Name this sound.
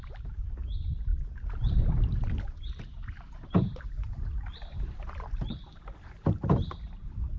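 kayak paddle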